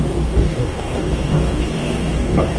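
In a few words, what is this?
footsteps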